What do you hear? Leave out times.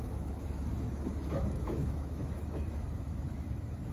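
Small diesel locomotive running as it hauls a carriage past, with a steady low engine hum.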